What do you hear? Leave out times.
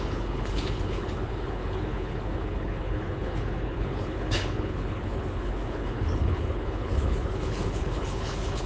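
Shaving brush working foam lather onto a stubbled chin and neck.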